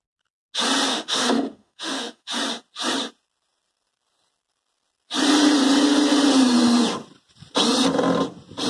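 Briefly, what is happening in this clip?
Cordless drill driving screws up through a 2x4 into the underside of a wooden porch: a series of short trigger bursts.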